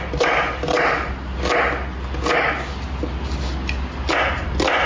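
Kitchen knife slicing a red onion on a wooden cutting board: about seven sharp knocks of the blade on the board at an uneven pace, with a pause of nearly two seconds after the fifth.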